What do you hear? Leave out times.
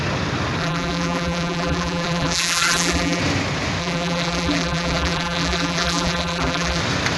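Garbage compactor truck's diesel engine running steadily.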